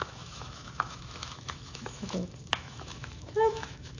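Packaging crinkling and rustling in scattered small crackles as an item is pulled out of a shipping package by hand.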